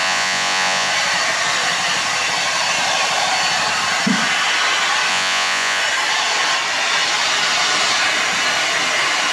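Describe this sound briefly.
A hand-held hair dryer blowing a steady stream of air to clear loose toner dust out of an opened photocopier.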